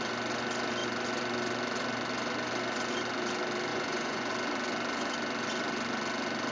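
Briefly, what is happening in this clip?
Film projector running: a steady mechanical whirr with a fast, even clatter.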